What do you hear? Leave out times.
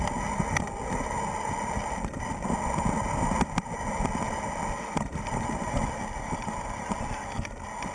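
Mountain bike riding down a rocky dirt trail, heard from an action camera on the move: wind buffets the microphone over a constant rattle and knocking from the bike, its mount and its tyres on loose stones.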